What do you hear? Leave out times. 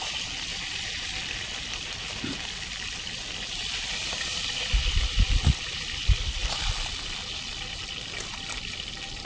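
Fish frying over an open fire, a steady sizzle.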